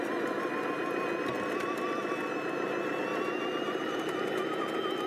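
Steady whine of small electric motors from RC models running. It has a high tone that drifts slowly up and down in pitch and a lower wavering tone.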